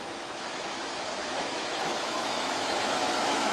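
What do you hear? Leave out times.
R46 subway train pulling into the station, its wheels rolling on the rails and growing steadily louder as it approaches and passes.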